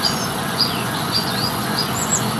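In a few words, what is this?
bird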